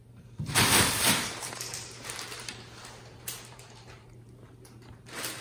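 Clear plastic bag crinkling and rustling as a cat paws at it and climbs onto it, in irregular bursts. The rustling is loudest about half a second in and picks up again near the end.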